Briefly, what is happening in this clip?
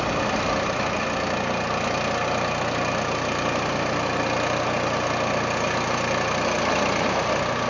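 Norwood LumberLite ML26 portable band sawmill at work: the small gasoline engine on its sawhead running steadily while the band blade saws along a squared log.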